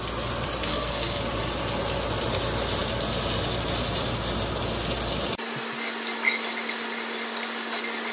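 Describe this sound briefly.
Onions, carrots and celery sizzling in a cast iron skillet, with a spatula stirring and scraping against the pan now and then.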